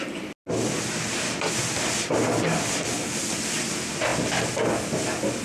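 A large kitchen knife cutting raw meat on a steel tray: rasping slicing strokes, with several short sharp scrapes and taps of the blade against the metal.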